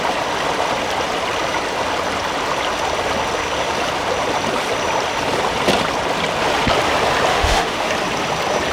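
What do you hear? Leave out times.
Shallow rocky stream babbling steadily over stones, with a few sharp knocks and a faint steady high whine on top.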